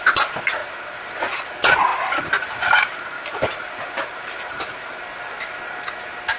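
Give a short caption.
Scattered metal clinks, taps and knocks as a Rochester Model B carburetor is taken apart: its air horn is lifted off the body and it, tools and small parts are set down on the workbench.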